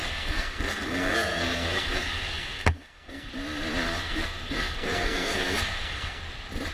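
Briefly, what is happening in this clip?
Enduro dirt bike engine revving up and down as it is ridden over a rocky trail, heard from a helmet-mounted camera with wind on the microphone.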